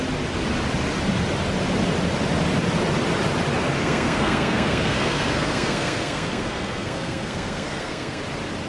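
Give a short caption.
Ocean surf breaking on rocks and washing up a sand beach, a steady wash of noise that swells and eases as the waves come in.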